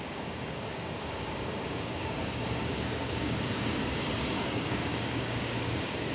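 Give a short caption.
ČD class 362 electric locomotive running light past on a shunting move, its sound swelling as it draws level.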